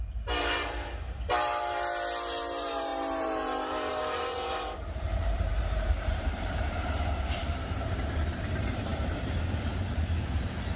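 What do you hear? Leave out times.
Union Pacific 1943's air horn sounding several blasts.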